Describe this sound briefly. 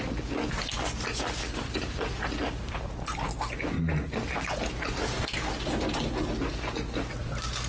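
Close-miked eating of fast food: steady chewing with crunchy bites and a dense stream of small mouth clicks and crackles.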